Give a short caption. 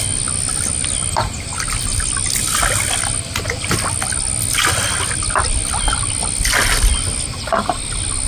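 Small pot and water being handled by hand: scattered light knocks of a pot being set down and moved, with small dribbles and splashes of water.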